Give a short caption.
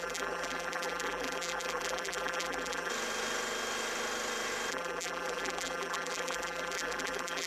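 A steady, unchanging mechanical hum over hiss, with several constant tones and no rhythm or separate strokes.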